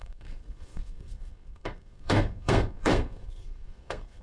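Wooden mallet striking a chisel wedged into a glued joint of an antique wooden chair's back to drive the joint apart: three hard blows in quick succession about two seconds in, with a few lighter taps around them.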